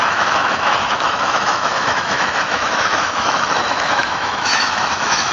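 Hooded coil cars of a Norfolk Southern freight train rolling past. The wheels on the rails make a steady rolling rumble with a few faint clicks.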